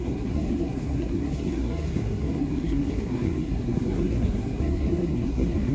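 Steady low rumble of a jet airliner's engines at taxi power, heard from inside the passenger cabin while the plane taxis.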